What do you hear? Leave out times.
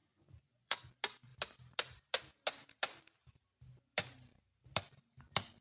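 Hammer driving a metal tent peg into frozen ground.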